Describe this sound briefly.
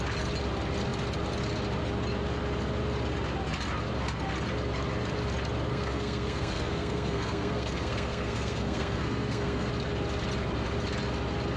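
83-horsepower Mahindra diesel tractor running steadily under heavy load while pulling a nine-shank chisel plow through compacted ground, with the plow frame and hitch clattering over the rough soil.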